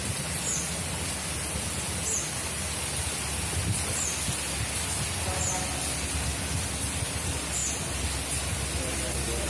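Steady outdoor watery hiss, with a short high chirp repeating about every second and a half.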